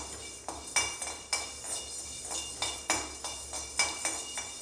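A perforated metal ladle scrapes and knocks against a hammered steel kadai about three times a second while stirring black peppercorns and fenugreek seeds that are being dry-roasted, with the seeds rattling and the pan ringing faintly.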